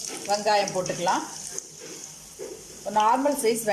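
Chopped small red onions sizzling in hot oil in a nonstick wok, frying with bay leaves. The sizzle is a steady hiss, with a voice talking over it in two short stretches.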